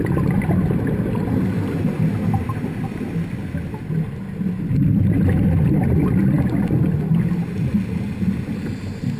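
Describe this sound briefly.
Scuba diver's regulator exhaust bubbles, heard underwater through the camera's waterproof housing.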